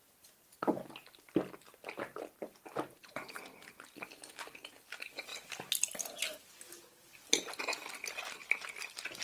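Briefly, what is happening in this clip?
Close-miked drinking and eating of bubble tea: slurps and gulps of milk tea from the cup and wet chewing of tapioca pearls.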